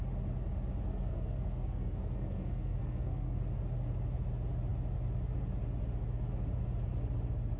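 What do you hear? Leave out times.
Peterbilt 579 semi truck running at a steady speed.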